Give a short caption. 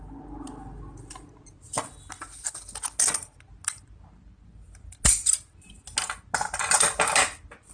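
Small handling noises of a plastic ruler, a utility knife and paper being moved about on a table.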